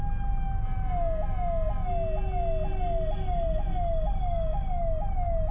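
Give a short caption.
Ambulance siren sounding: a slow wailing tone that rises a little and holds.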